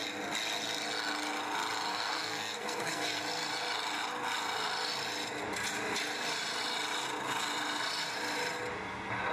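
Wood lathe running while a hand-held turning tool cuts a spinning maple burl blank down to round: a steady scraping cut with steady tones from the lathe underneath.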